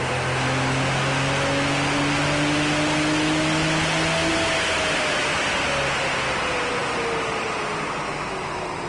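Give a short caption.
Nissan 300ZX's twin-turbo VG30DETT V6 pulling at full throttle on a rolling-road dyno.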